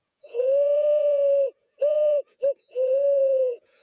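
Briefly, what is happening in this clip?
A pigeon cooing loud and close.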